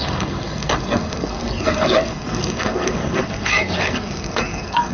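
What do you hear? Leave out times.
Batter pancake frying in oil on a hot iron tawa: a steady sizzle with scattered small clicks.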